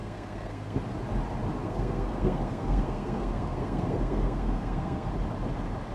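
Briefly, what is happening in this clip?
A steady, loud low rumbling noise that swells and eases.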